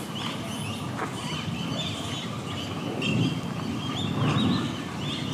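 Outdoor animal ambience: many short, high chirping calls repeating throughout, over a low murmur that swells twice.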